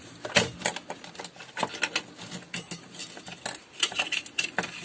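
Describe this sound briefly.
Irregular light clicks and knocks of hard plastic drill parts being handled: the motor and gearbox assembly of a Black & Decker 14.4 V cordless drill is lifted out of its open plastic housing half and the trigger switch with its wires is taken out.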